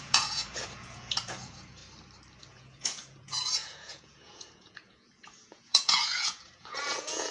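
Metal spoon clinking and scraping against a bowl of dinuguan (pork blood stew) as it is scooped, several separate sharp clicks, with eating sounds between them.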